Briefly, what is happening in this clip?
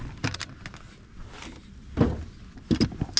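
Irregular knocks, clicks and rattles, as of gear being handled in a fishing boat, over a faint low steady hum.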